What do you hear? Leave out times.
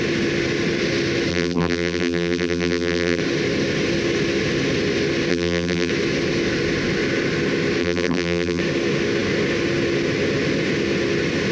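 Steady jet engine and airflow noise inside a Boeing 757 cabin during the climb after takeoff, with a steady droning tone running through it.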